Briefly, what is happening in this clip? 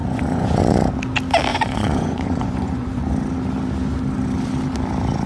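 Tabby cats purring: a steady low rumble.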